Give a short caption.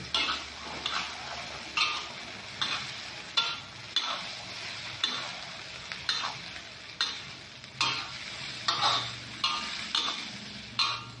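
Yellow noodles stir-fried in a hot wok.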